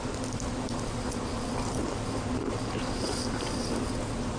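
Mouth sounds of chewing crispy bacon, picked up close by a wired earbud microphone: soft crunches and small wet clicks, with one sharper click about two and a half seconds in.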